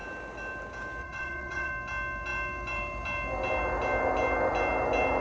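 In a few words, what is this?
crossing bell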